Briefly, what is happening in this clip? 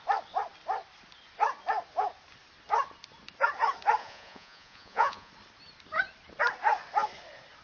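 Standard poodle barking at a man agitating it for attack training, in rapid volleys of three to six barks.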